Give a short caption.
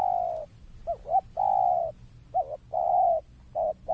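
Spotted dove (tekukur) cooing over and over, each phrase a couple of quick short notes leading into a longer falling coo, with short gaps between phrases; the call this dove gives on seeing a rival.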